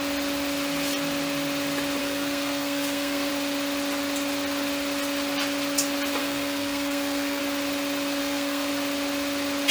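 A steady electrical or mechanical hum on two fixed pitches over an even hiss. A few faint clicks come through, and a sharper double click comes near the end.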